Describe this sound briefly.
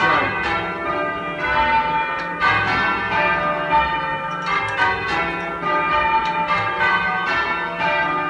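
Ring of church bells being rung in changes by ringers pulling the ropes below, heard from the ringing chamber. It is a steady, unbroken succession of overlapping bell strokes.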